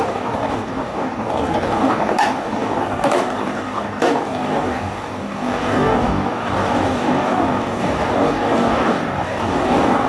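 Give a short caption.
Metal-rimmed Infinity Nado battle tops in a plastic stadium.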